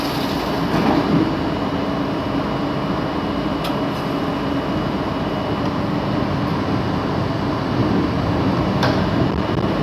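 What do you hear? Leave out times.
Steady noise of an R32 subway car standing at an elevated station in a downpour, with rain and the car's running equipment heard through the front window.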